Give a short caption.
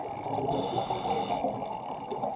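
Underwater scuba breathing heard through the camera housing: exhaled bubbles rumbling and gurgling from a diver's regulator.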